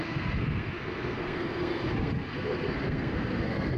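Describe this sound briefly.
Jet roar of a Boeing 727 climbing out after takeoff: a broad rush with a slowly sweeping, phasing tone as it passes overhead and draws away.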